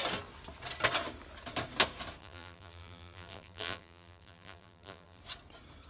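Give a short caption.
Thin titanium panels and quick-release latches of a Winnerwell Fastfold folding stove clicking and clattering as it is unfolded and clipped together by hand. There is an irregular string of sharp clacks.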